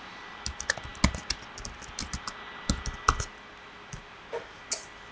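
Typing on a computer keyboard: a quick run of key presses for about three seconds, then a few scattered taps.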